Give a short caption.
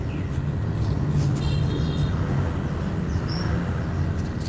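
Steady low background rumble with a few faint, short bird-like chirps scattered through it.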